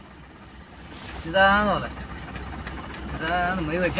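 A person's voice in two short phrases, about one and a half seconds in and again near the end, over a steady low rumble.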